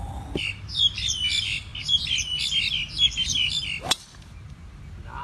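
Small birds chirping in quick, repeated high calls. About three and a half seconds in comes a single sharp crack as a golf driver strikes the ball off the tee.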